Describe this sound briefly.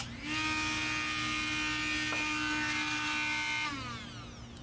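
Small corded power tool sanding fiberglass-reinforced body filler in uneven, scraping strokes.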